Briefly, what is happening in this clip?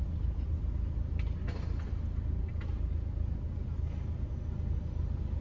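Car engine idling, heard from inside the cabin as a steady low rumble while stopped at a red light.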